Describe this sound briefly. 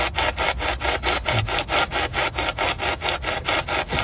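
Handheld spirit box sweeping rapidly through radio stations: a fast, even chopping of static that runs on without a break. No voice comes through the sweep; to the listeners it is "pretty quiet".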